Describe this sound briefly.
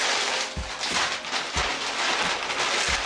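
Shopping bag and plastic-wrapped clothes rustling and crinkling as they are rummaged through and pulled out, with a few soft thuds from handling.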